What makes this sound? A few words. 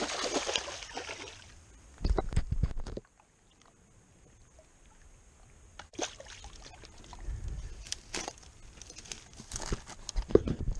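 fish splashing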